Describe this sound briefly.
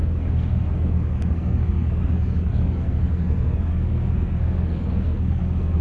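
Steady low background rumble of open-air street ambience at the crossing, with no train, bell or other distinct event.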